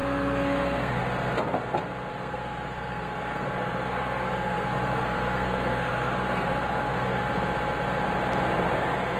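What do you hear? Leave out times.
An engine idling steadily.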